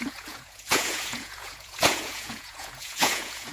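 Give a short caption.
Water being bailed out of a shallow muddy pool with a plastic bucket.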